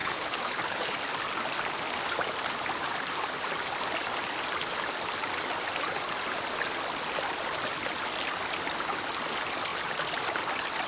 SBG, Gorg Negre - Torrent del Infern
Descenso del torrente en su llegada al Gorg Negre.
Sobremunt, Spain, 20 July